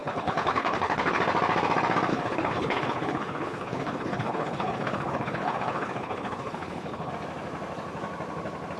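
A small engine running with a fast, even pulse, swelling louder for a second or two near the start and then fading to a fainter steady run.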